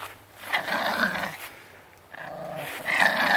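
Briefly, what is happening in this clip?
Yorkshire terrier puppy play-growling in several short bouts.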